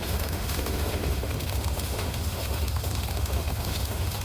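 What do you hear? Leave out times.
Water pouring in a steady stream into a red plastic screened funnel set in the bung of a blue 55-gallon plastic drum, splashing and bubbling as the funnel fills.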